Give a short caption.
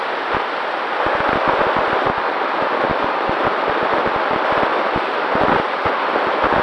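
Airflow rushing over the onboard camera microphone of a Multiplex Heron sailplane in flight, with crackling buffeting that comes and goes. Under it runs a faint steady hum from the electric motor and folding propeller running at part throttle.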